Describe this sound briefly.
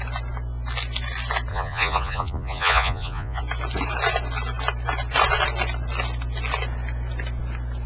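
A trading-card pack in its small cardboard mini box being torn open by hand.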